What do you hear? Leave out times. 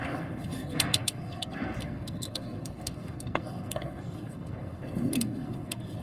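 Small screwdriver working the screws of a plastic three-pin plug top to open it: irregular clicks, scrapes and light metallic clinks as the plug and its parts are handled, with a few sharper knocks.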